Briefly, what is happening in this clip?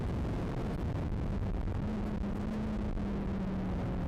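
Skip Barber race car's engine running hard, heard very loud from onboard with wind rushing past.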